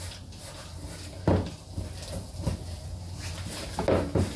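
Hands mixing and pressing dough in a stainless steel mixing bowl, with three sharp knocks from the bowl: one about one and a half seconds in and two close together near the end.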